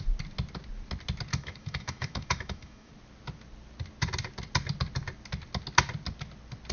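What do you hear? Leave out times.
Typing on a computer keyboard: rapid key clicks in uneven runs with short pauses.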